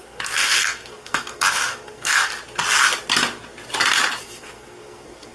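Snail tape runner drawn across the back of a paper panel in about six quick strokes over some four seconds, laying down adhesive, then stopping.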